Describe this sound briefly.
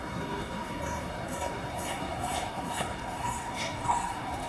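A pair of dholes whining in a quick series of short, high calls, answering a distant siren whose slow rising and falling wail runs underneath.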